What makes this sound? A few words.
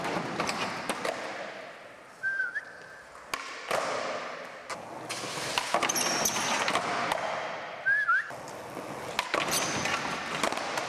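skateboard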